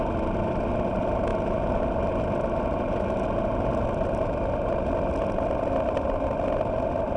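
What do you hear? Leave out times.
Motorcycle engine, freshly overhauled, running steadily under way, heard from the bike with steady wind and road noise.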